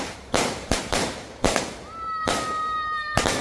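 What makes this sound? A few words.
fireworks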